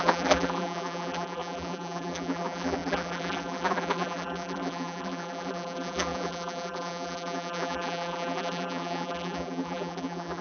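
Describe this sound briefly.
Briggs & Stratton Animal single-cylinder four-stroke kart engine running hard at racing revs, its pitch dropping a few times through the turns and climbing again on the throttle. Other karts' engines run close by, with sharp clicks here and there.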